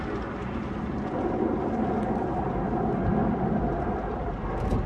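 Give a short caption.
MacNeil tunnel car wash heard from inside the car: water spraying and cloth wash strips sweeping over the body and windshield, over the steady noise of the tunnel's equipment.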